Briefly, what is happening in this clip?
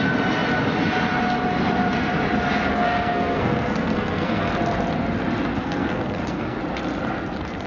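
DHL Boeing 777F freighter's twin GE90 turbofans at takeoff thrust during the climb-out: a loud jet roar with a whine that slowly drops in pitch as the aircraft passes overhead and pulls away.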